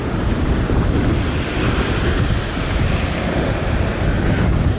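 Ocean surf breaking and washing over a rock shelf, with wind buffeting the microphone.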